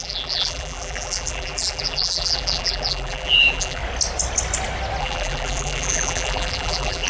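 Outdoor ambience: small birds chirping and twittering, thickest in the first couple of seconds, over a steady low rumble.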